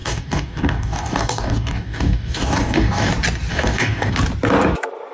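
Paper dollar bills rustling and crinkling as they are handled and tucked into a cash binder, with many small irregular clicks and taps. The low background hum cuts out suddenly near the end.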